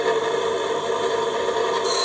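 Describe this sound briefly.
Bench grinder running steadily while a high-speed-steel lathe tool bit is pressed against the abrasive wheel and ground into a 60-degree thread-cutting tool.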